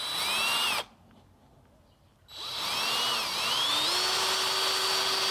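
Handheld power drill turning a 1/16-inch bit into the base of a Holley 94 carburetor, starting a divot for a hole to be drilled straight down. There are two runs: a short one that speeds up, then after a pause of about a second and a half a longer one that speeds up and holds a steady whine.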